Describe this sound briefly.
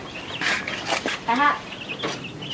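A chicken clucking, with scattered light knocks and clicks from handling or footsteps.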